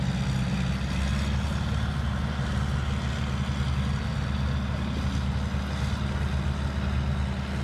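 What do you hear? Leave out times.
Diesel engine of a lifeboat launch tractor running steadily as it tows an inshore lifeboat on its trailer.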